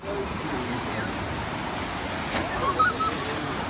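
Steady rush of water pumped over a FlowRider sheet-wave surf machine, with a brief louder surge about three seconds in.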